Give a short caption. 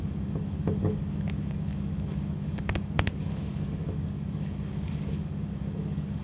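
Light clicks and taps of thin plywood model-kit parts being handled and fitted together by hand.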